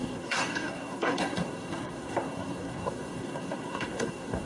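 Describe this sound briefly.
Irregular clicks and light metallic rattles from wiring and connectors being handled in a sheet-metal air handler cabinet as the relay is hooked up to power.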